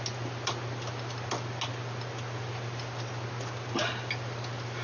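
A metal stitch-transfer tool clicking against the needles of a knitting machine with a ribber as stitches are lifted and moved by hand: about six faint, sharp clicks, scattered and irregular.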